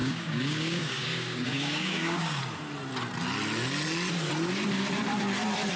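Off-road 4x4 race trucks' engines revving hard, the pitch climbing and dropping again and again as the throttle is worked, with two engines overlapping at times.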